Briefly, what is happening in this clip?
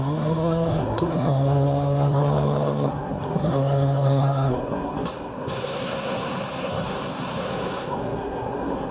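Coates 7050AX rim clamp tire changer being worked.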